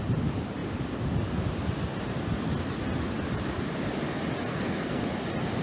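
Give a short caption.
Ocean surf washing onto a sandy beach, a steady roar, with wind rumbling on the microphone.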